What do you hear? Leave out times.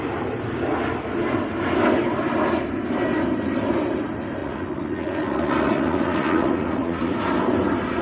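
A steady low engine drone, with people talking in the background.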